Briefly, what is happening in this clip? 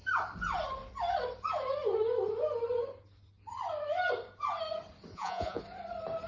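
Puppy whining: a string of high whimpers, each falling in pitch, one after another.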